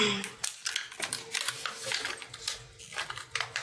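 Irregular sharp clicks and snaps of hard clear plastic packaging being handled and pried at while trying to get a roll of washi tape out of it.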